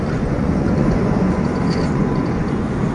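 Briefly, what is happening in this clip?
Nissan Patrol Y61 turbo diesel running steadily as the SUV drives over dirt and mounds.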